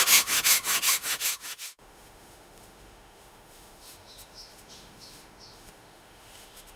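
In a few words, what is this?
hand saw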